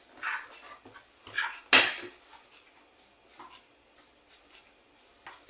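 Cookie dough of chocolate cake mix, egg and margarine being mixed in a glass bowl with a spoon and fingers: a few soft scrapes and rustles of the dry mix, with a sharper knock against the bowl about two seconds in and another near the end.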